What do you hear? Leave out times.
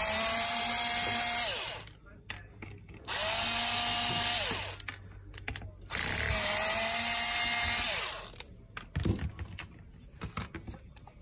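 Cordless electric screwdriver backing out the screws that hold a hard drive in an Xbox One S drive caddy.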